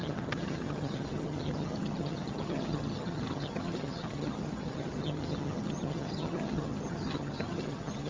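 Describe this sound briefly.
Crickets chirping in a fast, even pulse, over a low background murmur of ambient noise.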